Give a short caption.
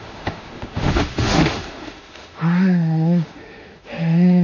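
A man groaning in pain.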